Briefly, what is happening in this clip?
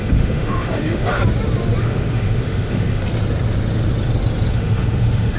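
A steady low hum.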